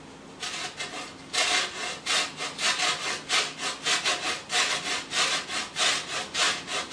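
Lemon peel being grated on a metal grater: a fast, even run of rasping strokes, about three a second, starting about half a second in and stopping just before the end.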